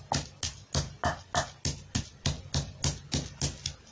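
Wooden pestle pounding chopped green chillies in a marble mortar: a steady run of knocks, about three to four a second, as the chillies are crushed to a paste.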